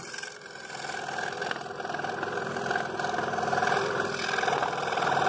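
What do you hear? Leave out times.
Scroll saw running with its blade cutting a curve in thin wood, a steady machine sound.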